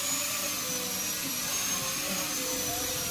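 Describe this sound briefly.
Angle grinder with a sandpaper disc running steadily while sanding a wooden cabinet top, its motor whine wavering slowly in pitch, with the rasp of the abrasive on the wood beneath it.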